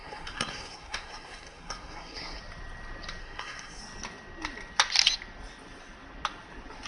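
Scattered sharp clicks and metallic clinks of hand tools on sign fittings, a worker fastening a station name sign. There is a short clatter of several clicks about four and a half seconds in and another near the end.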